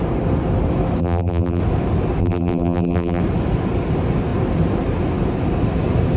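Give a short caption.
Automatic tunnel car wash heard from inside the car's cabin: a steady rush of water spray and washing machinery on the car's body and windshield.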